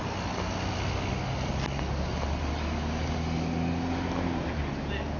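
A steady low engine hum, with a single sharp click about one and a half seconds in.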